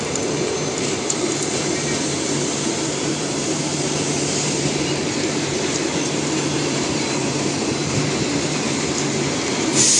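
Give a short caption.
Double-decker passenger cars rolling past, a steady rumble of wheels and bogies on the rails with a low hum.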